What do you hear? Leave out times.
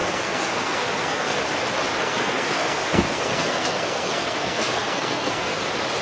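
Steady rushing of a rocky creek.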